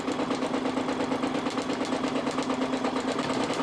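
Brother NQ470 domestic sewing machine stitching free-motion quilting at a steady, slow speed: a constant motor hum with a fast, even rhythm of needle strokes.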